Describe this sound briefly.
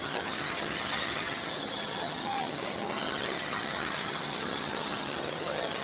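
Several radio-controlled late model race cars running laps on a dirt oval, their motors whining up and down in pitch as they pass, over a background of people's voices.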